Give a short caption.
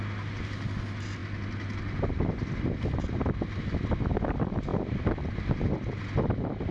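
Tractor engine running at a steady pitch while pulling a Krone round baler through straw stubble, with gusts of wind buffeting the microphone.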